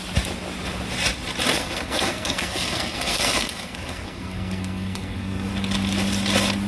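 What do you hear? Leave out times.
Wood campfire crackling with irregular small pops.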